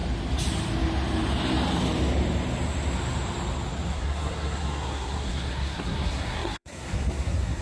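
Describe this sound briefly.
Street traffic at a roadside bus stop: diesel bus engines running with a steady low rumble, motorbikes passing and background voices.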